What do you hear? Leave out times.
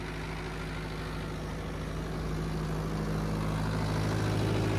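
Mahindra Yuvo 585 DI tractor's four-cylinder diesel engine running steadily.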